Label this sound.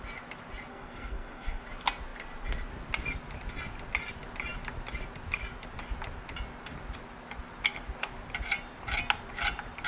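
ratchet wrench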